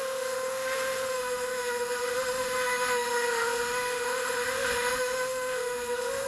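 FPV drone's electric motors and propellers whining steadily in flight, heard close up from the craft's onboard camera. The pitch wavers a little near the end as the throttle changes.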